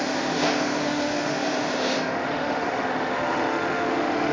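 Graco Merkur X48 air-operated paint sprayer running with a steady mechanical hum, and the hiss of paint spraying from the gun, which stops about two seconds in. A short burst of hiss about half a second in.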